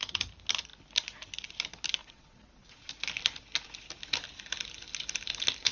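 Thin paper sheet being peeled slowly away from dried glue, crinkling and crackling in irregular small snaps, with a brief lull about halfway and denser crackling after it.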